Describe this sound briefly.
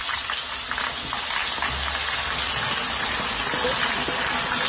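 Sliced onions frying in hot oil in a wok: a steady crackling sizzle with many small pops as more onions are tipped in.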